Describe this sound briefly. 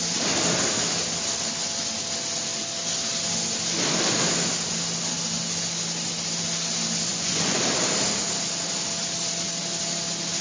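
Theisen & Bonitz Sprint collating machine running steadily during a test run. It gives a constant high whine over a low hum, with a few brief louder swishes.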